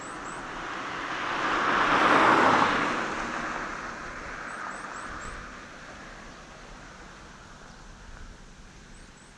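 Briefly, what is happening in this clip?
A car passing by.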